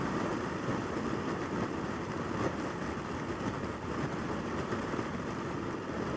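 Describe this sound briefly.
Yamaha YZF600R Thundercat sport bike cruising at highway speed: its inline-four engine running steadily under a constant rush of wind and road noise on the microphone.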